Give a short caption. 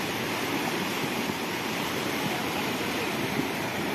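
Steady, loud rush of a rain-swollen, muddy mountain stream in flood, the fast water pouring over boulders and debris.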